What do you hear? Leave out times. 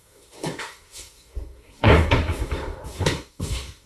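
Handling noise on a wooden table.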